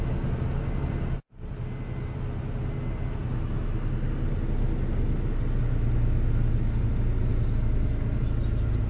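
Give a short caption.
Truck's diesel engine running while driving, heard from inside the cab, with steady road noise.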